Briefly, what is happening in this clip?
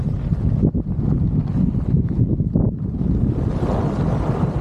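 Heavy wind noise buffeting the microphone of a camera carried by a skier moving fast downhill, mixed with the skis running over packed snow.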